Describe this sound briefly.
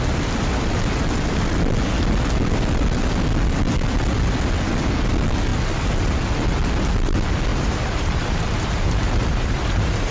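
Heavy tropical downpour: a loud, steady rush of rain with a deep rumble underneath.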